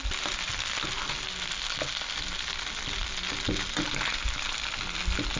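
Oil sizzling steadily in a frying pan with masala-coated stuffed mussels, with scattered clinks and scrapes of a spoon.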